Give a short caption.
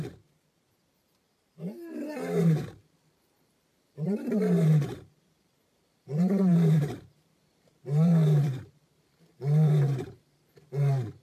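Male lion roaring: a full roaring bout of about five long, loud roars.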